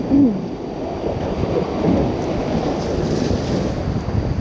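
Rushing whitewater of a river rapid around an inflatable raft, a steady noise, with wind buffeting the microphone. A brief louder pitched sound comes about half a second in.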